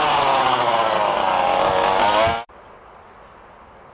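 Two-stroke chainsaw cutting branches, its engine pitch sagging under load and climbing again. It cuts off suddenly about two and a half seconds in, leaving only faint outdoor background.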